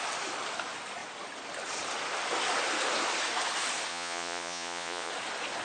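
Steady rushing noise of wind and sea waves, swelling a little around the middle.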